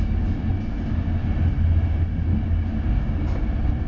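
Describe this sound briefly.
Passenger train running at speed, heard from inside the coach: a steady low rumble of wheels on rails with scattered faint clicks.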